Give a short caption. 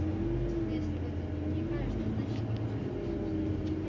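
Iveco Crossway LE Euro 6 city bus standing with its engine idling, a steady low rumble.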